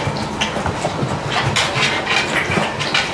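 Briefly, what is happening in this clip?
Border terriers playing on a tiled kitchen floor: claws clicking and scrabbling on the tile and rug in irregular flurries, with a few brief dog vocal sounds.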